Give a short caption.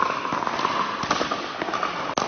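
A pickleball rally: paddles strike the hollow plastic ball.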